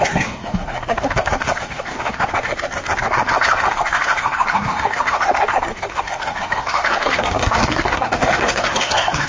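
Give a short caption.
Fingers scratching the surface of a small zippered pouch: a continuous close-up scratching rustle.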